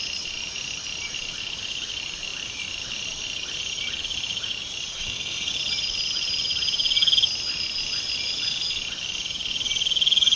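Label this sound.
insects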